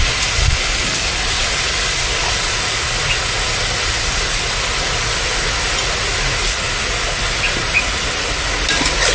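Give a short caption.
Cauliflower and greens sizzling in a hot metal wok while a metal spatula stirs and scrapes them, with scattered clinks of the spatula against the pan.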